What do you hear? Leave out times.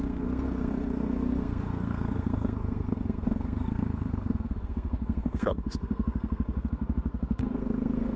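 Supermoto motorcycle engine heard while riding.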